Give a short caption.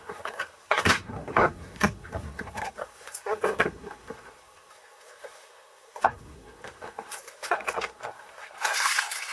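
A cordless drill runs in about six short bursts, its whine wavering in pitch, with knocks and handling noises on the workbench in between.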